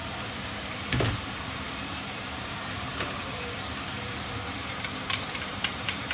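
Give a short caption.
Chanterelles sizzling in a frying pan, a steady frying hiss, with a utensil knocking and clacking against the pan.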